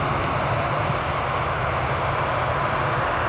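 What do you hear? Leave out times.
Airbus A319-112's twin CFM56-5B turbofan engines running at taxi power as the airliner taxis past.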